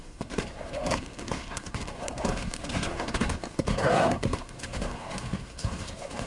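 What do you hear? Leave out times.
Young horse cantering loose on sand, its hoofbeats coming as a run of faint thuds.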